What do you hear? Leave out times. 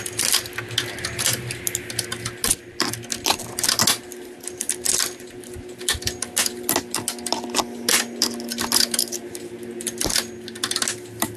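Irregular light clicks of metal knitting-machine needles and a single-prong transfer tool as stitches are lifted off and crossed by hand on the needle bed to work a cable, over a faint steady hum.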